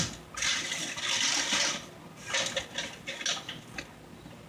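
Tissue paper in a shoebox rustling and crinkling as hands move it aside, after a knock at the very start. Then a few light taps and knocks as the sneaker is lifted out and handled.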